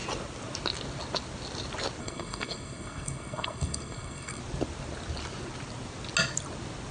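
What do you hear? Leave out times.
Close-up, faint chewing of rice and chicken, with small mouth clicks.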